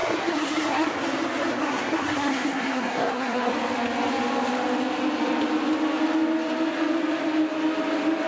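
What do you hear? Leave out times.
A pack of US Legend race cars running at speed, their Yamaha motorcycle engines held at high revs in a steady, overlapping drone that rises and falls slightly as the cars go through the turns.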